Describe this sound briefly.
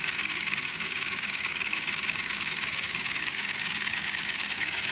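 Small electric motors of a homemade model combine harvester running steadily, driving its belts and reel with a continuous high-pitched whir.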